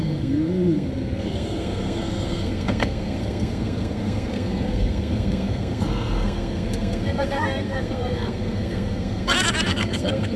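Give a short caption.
Steady low rumble of a car's engine and road noise heard inside the cabin, with people talking over it now and then.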